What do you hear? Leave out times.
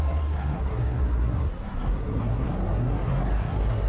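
Sportfishing boat under way: a steady low engine drone mixed with wind buffeting the microphone and the rush of water.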